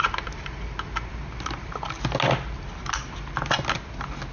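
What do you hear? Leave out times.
Flush side cutters nibbling away the edge of a plastic project box in sharp, irregular snips, with clicks and rattles of the plastic case being handled.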